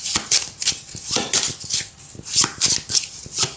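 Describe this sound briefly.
A deck of game cards being shuffled by hand.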